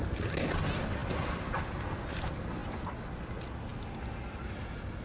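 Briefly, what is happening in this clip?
Aerial firework shells bursting.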